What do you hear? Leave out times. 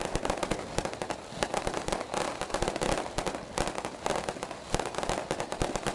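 Fireworks display in a dense, unbroken barrage of many rapid bangs and crackles, like a finale.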